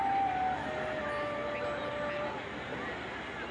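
Marching band holding a few soft, sustained high notes that step down in pitch, with a second note held above, then fading out about two seconds in; crowd chatter from the stands runs underneath.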